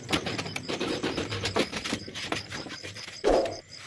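Irregular clicks and light knocks of hand work with a screwdriver on gas spring hardware and a chipboard cabinet, with one louder thump about three and a half seconds in.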